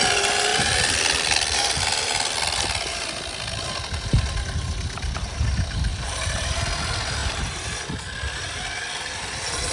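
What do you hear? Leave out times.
Electric motors and gearboxes of radio-controlled scale crawler trucks whining as they crawl slowly over rocks, with tyres scraping on stone.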